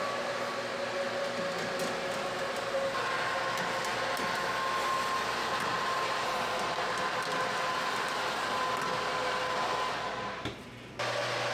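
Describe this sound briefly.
Convection oven's fan running with a steady whir and hum, with a few sharp clicks of metal baking trays being handled.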